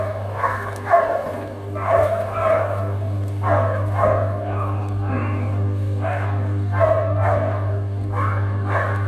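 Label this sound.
dog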